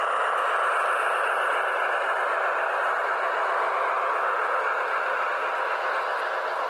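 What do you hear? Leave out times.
Model train running along the layout track.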